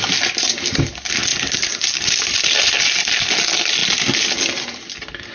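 Metallised foil wrapper of a trading-card booster pack crinkling and crackling as it is opened and pulled apart by hand, fading away near the end.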